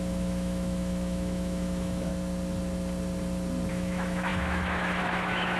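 Steady electrical mains hum; about four and a half seconds in, audience applause breaks out and keeps going.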